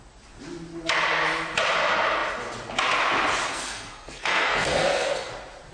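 Wooden singlesticks striking each other in sparring: five sharp clacks over about four seconds, the first about half a second in. A loud rushing noise follows the strikes and lasts about a second each time.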